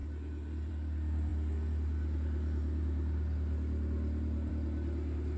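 MG TF's engine idling steadily: a low, even hum with no revving, running quietly just after a cold start.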